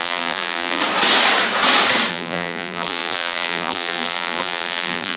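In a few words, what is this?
children playing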